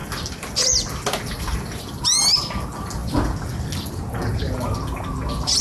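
Olive-backed sunbird calling: three short bursts of sharp, high chirps, about a second in, a little over two seconds in (the loudest), and again near the end.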